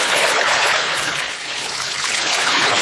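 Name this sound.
waves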